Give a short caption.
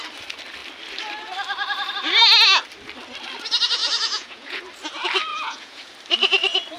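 A pen full of young goats, mostly Sojat bucks, bleating over and over, many quavering calls overlapping one another.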